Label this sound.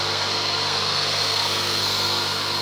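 machine tool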